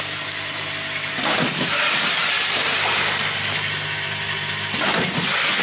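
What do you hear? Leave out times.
Vertical packing machine for coffee bean granules running through its bag-making cycle.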